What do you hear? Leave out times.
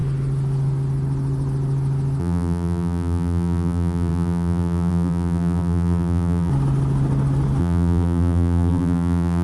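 Helicopter engine and rotor running steadily, heard from inside the cabin: a loud, constant drone with a strong low hum that holds one pitch throughout.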